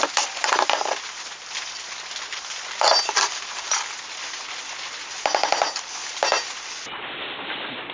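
Rapid metallic clicking as a screwdriver backs a screw out of a rusty steel camp stove, stopping about a second in. This is followed by a few scattered clinks and knocks of rusty steel stove parts being handled on the workbench.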